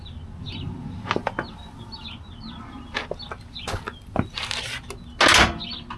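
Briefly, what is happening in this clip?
A power drill set to slow driving the spare-tyre winch, lowering the spare wheel on its cable.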